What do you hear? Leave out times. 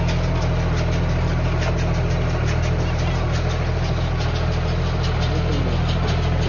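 Fiat 540 tractor's diesel engine running steadily.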